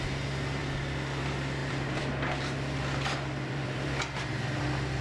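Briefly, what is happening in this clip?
KATO hydraulic excavator's diesel engine running steadily while its arm pulls down a wooden building, with repeated irregular cracks, clatters and crashes of splintering timber and falling debris.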